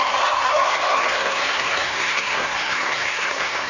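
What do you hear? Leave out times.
Studio audience applauding steadily.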